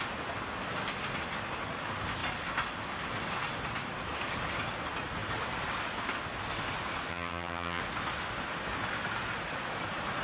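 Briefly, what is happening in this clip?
Freight train rolling across a railroad overpass, a steady noise of its cars' wheels on the rails that holds unchanged throughout.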